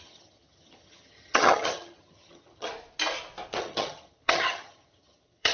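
Metal spoon scraping and clinking against the inside of a pressure cooker while stirring mutton pieces into masala. There are about seven irregular scrapes, the first about one and a half seconds in.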